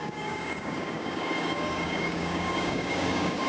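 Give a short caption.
GWR Class 800 train running slowly past along the platform, with steady rumbling from the wheels and rails and a constant whine from its traction equipment.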